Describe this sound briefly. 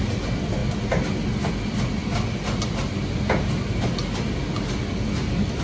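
Steady low hum of a ramen shop kitchen, with a few light clicks of chopsticks against a stainless steel bowl as green onion toppings are lifted onto the ramen.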